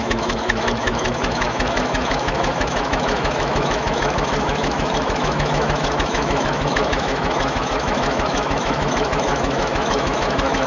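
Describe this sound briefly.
1922 International 10-20 Titan tractor's two-cylinder kerosene engine running under load as the tractor drives along, with a fast, even stream of exhaust beats.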